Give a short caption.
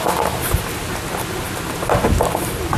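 Cardboard shipping box being handled and opened by hand: fingers picking and scratching at the packing tape, with scattered small clicks and taps from the carton.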